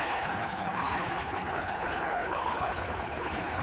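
Basketball being dribbled on a hardwood court amid arena crowd noise and the chatter of nearby spectators.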